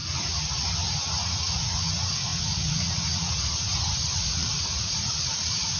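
Steady outdoor background: an even high-pitched hiss over a low rumble, with no distinct events.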